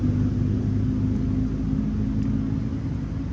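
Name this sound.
vehicle engine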